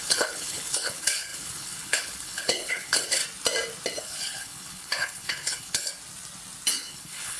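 Boiled pork with its liquid tipped from a pot into a hot pan of fried masala, sizzling, with many irregular clicks and knocks as the pot is scraped and tapped against the pan. The sizzle fades toward the end.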